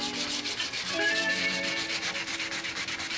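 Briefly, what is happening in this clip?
Red abrasive scuff pad rubbed rapidly back and forth by hand over the painted metal door jamb and pillar of a Subaru STI body, scuffing the paint to prep it for painting.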